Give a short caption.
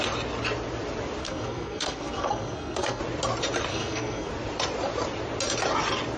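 A slotted metal spoon stirring potatoes in thick curry inside a metal pressure-cooker pot, with irregular clinks and scrapes of the spoon against the pot over a faint steady hiss.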